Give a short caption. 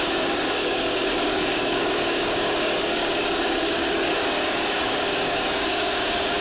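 Makita JR3050T corded reciprocating saw with a Milwaukee metal-cutting blade sawing through two 20×40 mm steel box-section tubes with 2 mm walls, fed by a 5 kg hanging weight. It runs as a steady mechanical drone.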